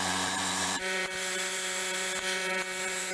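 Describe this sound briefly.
Handheld plasma cutter cutting steel plate.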